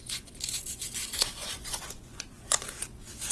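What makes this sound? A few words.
paper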